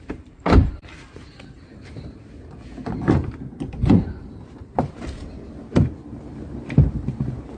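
Nissan Almera sedan doors being handled: a series of sharp clunks about a second apart, the loudest about half a second in, then a rustle near the end.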